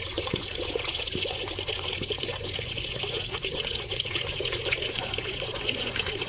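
A thin stream of water pouring from a pipe into a partly filled concrete tank, splashing steadily.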